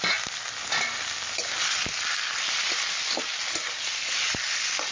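Diced raw chicken sizzling steadily in hot mustard oil in a metal karai, with several sharp knocks and scrapes of the metal spatula against the pan as the meat is stirred into the spice paste.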